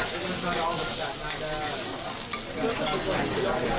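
Fish fillets sizzling on a hot teppanyaki griddle, with steel spatulas scraping and clinking on the plate as the fillets are laid down and pressed.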